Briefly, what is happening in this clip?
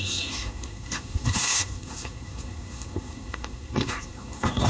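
Paper planner being handled: faint taps and small rustles as a sticker is pressed down onto the page.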